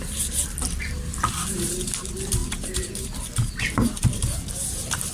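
Hands rubbing and patting a flour and corn flour coating onto a butterflied milkfish in a bowl: soft irregular rustling and patting with a few sharp clicks, the loudest about four seconds in.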